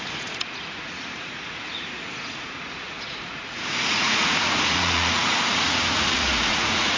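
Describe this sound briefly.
City traffic on a wet street.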